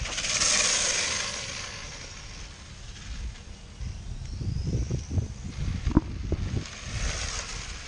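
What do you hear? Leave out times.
Radio-controlled drift car running on foam tyres over asphalt, heard close up: uneven road rumble and wind on the microphone, with about five short hissing slides.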